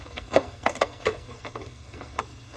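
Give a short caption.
Plastic lid being fitted and twisted onto the jar of a Babycook baby-food steamer-blender: a string of irregular small clicks and knocks as it fails to lock shut.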